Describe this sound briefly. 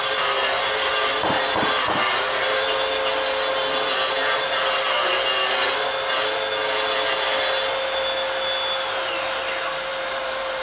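Hilti DGH 130-22 cordless concrete grinder with a chamfer shroud, cutting a half-inch chamfer along the edge of a concrete wall: a steady grinding noise over a high motor whine.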